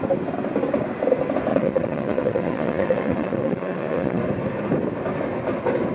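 A DR class 132 'Ludmilla' diesel locomotive running steadily, its V16 diesel engine working as the locomotive moves slowly along the track.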